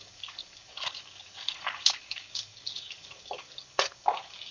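Mostly near silence, with faint, scattered soft taps and scrapes of a wooden spatula lifting fried paneer pieces from a nonstick frying pan onto a plate; the two clearest come about four seconds in.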